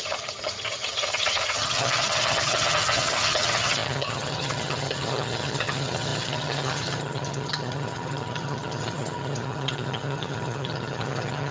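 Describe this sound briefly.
Scallion, ginger and garlic sizzling and frying in hot oil in an enamelled pot while being stirred, over a steady low hum.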